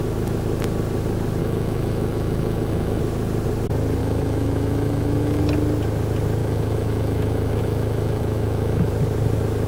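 Car engine running steadily, a low drone with a faint tone rising slightly about three and a half seconds in.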